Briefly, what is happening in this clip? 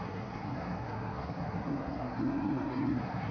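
A woman humming.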